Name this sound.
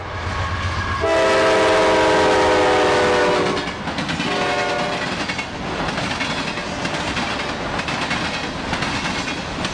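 freight train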